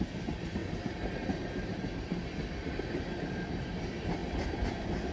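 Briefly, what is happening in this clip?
Freight train cars rolling past, a steady rumble of steel wheels on the rails with repeated clicks as the wheels cross rail joints.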